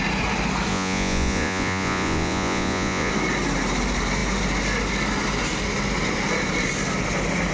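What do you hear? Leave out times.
Hyundai wheel loader's diesel engine running steadily under load as it raises and dumps its bucket.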